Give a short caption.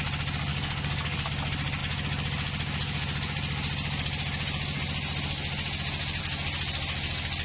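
Band sawmill running steadily: a low, even engine-like hum with a constant high hiss over it.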